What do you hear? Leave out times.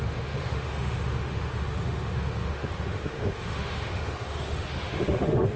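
ALCO RSD-16 diesel locomotive moving slowly with a train of mining hopper cars, its engine a steady low drone.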